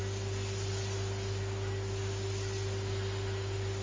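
A steady low electrical-type hum with a fainter higher tone above it over an even hiss, unchanging throughout.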